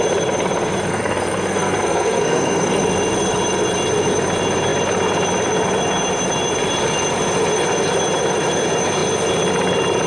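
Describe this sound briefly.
Light turbine helicopter flying low overhead with a sling line: a steady high-pitched turbine whine over a constant rush of engine and rotor noise.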